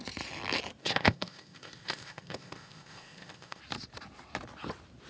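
Paper rustling and light taps as a paperback picture book's pages and cover are handled, the book closed and turned over, with the loudest rustle about half a second in.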